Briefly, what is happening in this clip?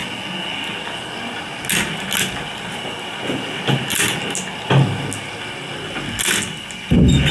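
Plastic marble-run toy machine running.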